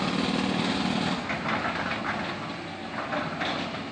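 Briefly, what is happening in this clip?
Concrete breaker hammering at a demolition site, in several loud stretches.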